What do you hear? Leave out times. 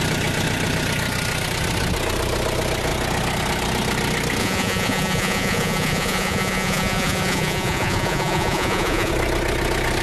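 Hyundai Starex's 2.5-litre turbo diesel engine idling steadily, with diesel clatter.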